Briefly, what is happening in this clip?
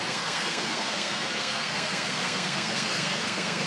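Steady outdoor background noise of distant road traffic.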